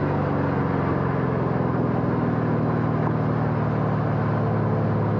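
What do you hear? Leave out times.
2009 Mercedes SL65 AMG's twin-turbo V12 running through a Renntech exhaust while driven.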